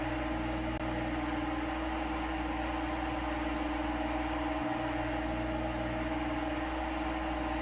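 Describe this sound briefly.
Simulated CNC lathe machining sound from a lathe-simulator program: a steady mechanical hum of the spindle turning and the tool cutting during a G72 facing cycle.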